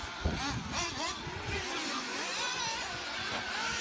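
Small nitro engines of several 1/8-scale RC off-road buggies running loud, their high pitches rising and falling as they rev through the track, with a low thump about half a second in.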